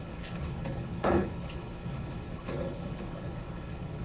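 Water dripping off cooked penne in a ceramic bowl into a steel pot, with one sharp clink a little over a second in and a softer knock near three seconds as the bowl meets the pot.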